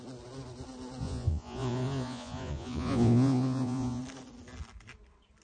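A flying insect buzzing in three spells, a steady low drone that wavers slightly in pitch; the last spell is the loudest and stops about four seconds in.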